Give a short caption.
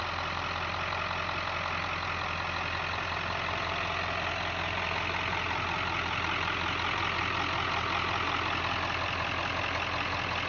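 1997 Ford F450 rescue truck's engine idling steadily.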